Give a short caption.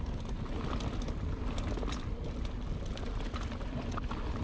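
Mountain bike rolling fast down a dirt flow trail: steady tyre and rushing-air noise with wind buffeting the microphone, and frequent short clicks and rattles from the bike.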